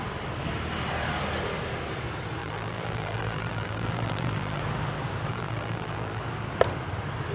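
Street traffic noise: a steady low rumble of passing vehicles, with one sharp click about seven seconds in.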